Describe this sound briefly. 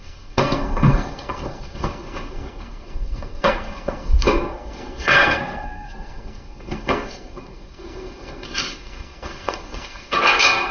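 Metal parts clanking and knocking as a cast radiator top tank is handled and set onto a steel tractor grille.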